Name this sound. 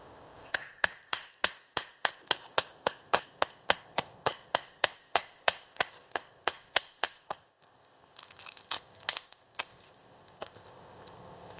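wood splitting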